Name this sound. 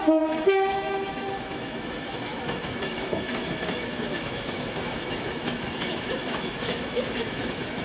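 train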